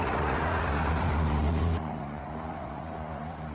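Propeller airplane's engine drone just after takeoff, steady and loud. It drops suddenly about two seconds in, then carries on more faintly.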